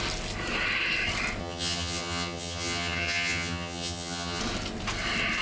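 A bare hand smearing cottage cheese across rolled-out dough, making three soft swishes about two seconds apart.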